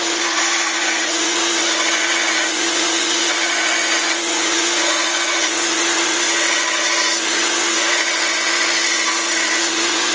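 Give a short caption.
Belt sander running steadily with a constant motor hum while a knife blank is pressed against the belt, grinding its profile with a dense hiss. A shop vacuum runs along with it.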